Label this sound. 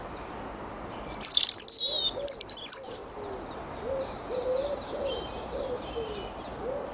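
robin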